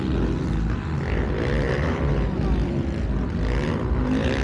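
Motocross dirt bikes racing, their engines revving with the pitch rising and falling as the riders accelerate and back off.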